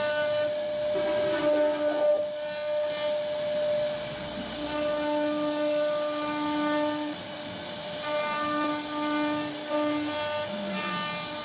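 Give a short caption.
CNC router carving a wooden door panel: the spindle holds one steady high whine over the hiss of the bit cutting wood.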